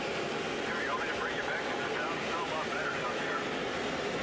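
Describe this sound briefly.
Steady rush of air around a glider's canopy during aerotow, mixed with the drone of the tow plane's engine ahead.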